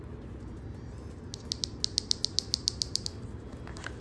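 A quick, even run of about a dozen small ratchet-like clicks, around eight a second, starting about one and a half seconds in and stopping under two seconds later. It comes from small cosmetic items being handled while a makeup pouch is packed.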